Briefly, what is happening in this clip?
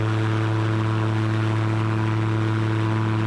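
Light amphibious aircraft's propeller engine running at a steady low power on the water, an even drone that holds one pitch throughout.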